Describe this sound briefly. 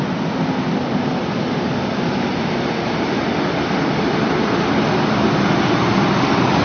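Heavy diesel hi-rail truck towing an empty flatbed trailer goes by.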